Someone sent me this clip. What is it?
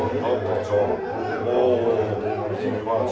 Speech > Conversation / Crowd
Mumbo Jumbo bus 1
FR-AV2, Tascam, processed, talking, XY, NT5, crowd, Rode, solo-crowd, indoor, chatter, mixed